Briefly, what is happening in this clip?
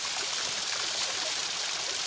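Water from a small spring falling steadily off a rock ledge and splashing onto the rocks below, a constant hissing splash.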